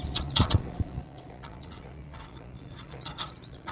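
Metal hand tools clicking and clinking on bolts as a starter motor is fitted to an excavator engine, a cluster of knocks about half a second in and a few more clicks near the end.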